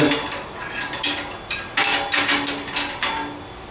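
Steel forging tools clanking against each other and the steel tool rack as one is lifted out. A few sharp metallic clanks with short ringing come about a second in, and a quick cluster follows around two seconds in.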